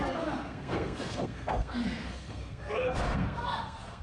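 Scuffle: several thuds and slams of blows and bodies, with short shouts and grunts between them.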